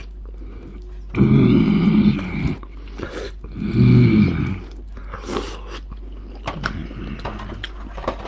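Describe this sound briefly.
Close-up chewing of a tough slice of grill-ready pork belly, with many wet mouth clicks and smacks.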